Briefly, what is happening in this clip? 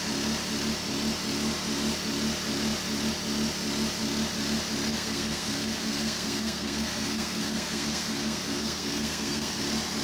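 Pressure washer's engine running steadily with a regular pulse, under the hiss of its spray blasting a concrete wall.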